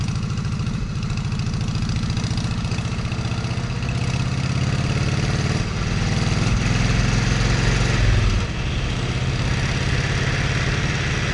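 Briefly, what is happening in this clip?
A motor vehicle's engine running steadily.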